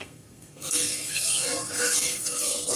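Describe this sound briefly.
Metal spatula clanking against and scraping around the inside of a metal kadai, spreading a little oil over the pan.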